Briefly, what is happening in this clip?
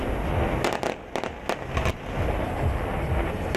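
Aerial firework shells bursting in a dense barrage: many loud, sharp bangs in quick succession, overlapping over a continuous din of reports.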